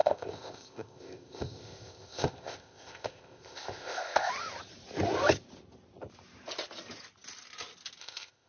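Satin ribbon being pulled loose and a clear plastic cake box being handled and opened: irregular plastic rustling and crinkling with small clicks and scrapes, busiest in the middle.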